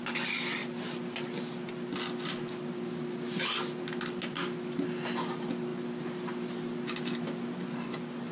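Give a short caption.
Plastic LEGO bricks being sorted and handled on a wooden table: scattered sharp clicks and light rattles as pieces are picked up, set down and pressed together.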